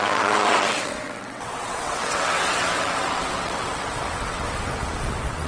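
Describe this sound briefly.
Smart fortwo driving past on a country road.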